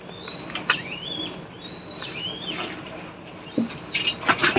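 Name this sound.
bird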